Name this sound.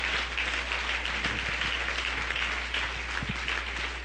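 applause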